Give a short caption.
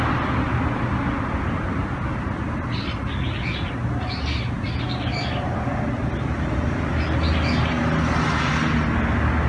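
Outdoor ambience: a steady low mechanical hum.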